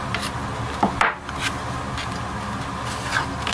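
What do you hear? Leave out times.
Tools and a paper pattern handled on a cutting mat: a few light taps and knocks.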